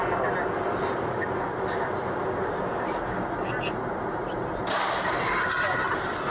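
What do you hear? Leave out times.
Steady road and engine noise inside a moving car's cabin.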